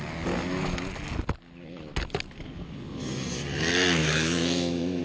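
Dirt bike crash: the engine running, then a few sharp thuds and scrapes as the bike goes down about one and a half seconds in. Other motocross bikes then rev up and ride close past, their engines rising in pitch and holding steady.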